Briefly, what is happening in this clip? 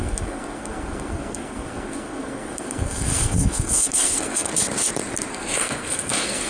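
Irregular patter of light scratches and clicks from a kitten's and a poodle's paws and claws as they play-fight on a rug.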